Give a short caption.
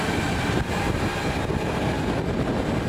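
Farm tractor engines running steadily under load as they pull tillage implements through the soil.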